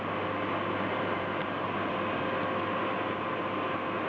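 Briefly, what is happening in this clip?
Industrial machinery running in a workshop: a steady mechanical hum with an even whine, unchanging throughout.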